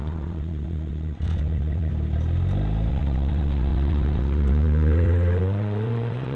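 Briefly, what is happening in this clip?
BMW G80 M3's twin-turbo inline-six through an equal-length Valvetronic exhaust, pulling away gently and rising in pitch through several upshifts.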